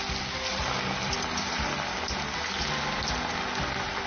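Batter-coated cauliflower florets deep-frying in hot oil: a steady sizzle of bubbling oil with a few sharp crackles in the middle.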